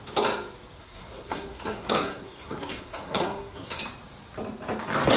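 Hydraulic bottle jack being pumped by its steel handle, about one metallic clink a second, as it presses down on a tyre to break the bead off the rim. Near the end there is a louder, denser scraping rush.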